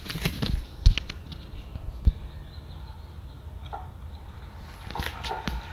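Socket wrench and hands working on the motorcycle's bolts: scattered light clicks and knocks, with a sharper knock about a second in and another just past two seconds.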